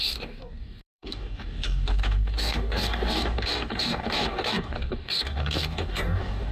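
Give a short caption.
Socket ratchet clicking in quick runs as it turns bolts on a motorcycle's frame.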